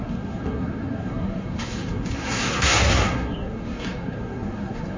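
Running noise inside a train coach on the move: a steady low hum and rumble, with one brief loud whoosh about three seconds in.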